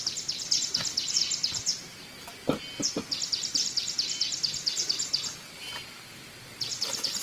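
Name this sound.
animal call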